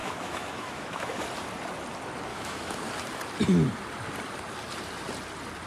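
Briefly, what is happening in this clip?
Steady rush of the fast, high-running Kenai River current.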